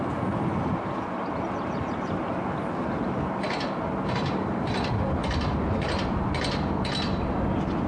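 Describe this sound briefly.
A train passing on the main line, with steady running noise and the wheels clicking over the track. A few single clicks come early.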